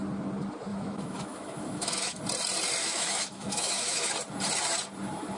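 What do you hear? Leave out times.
Gouge cutting the outside of a spinning mulberry bowl blank on a wood lathe: a steady shearing hiss of wood being cut, broken many times by short gaps as the tool comes off the wood.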